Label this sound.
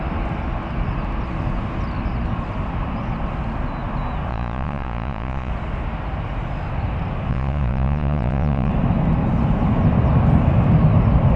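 jet airliner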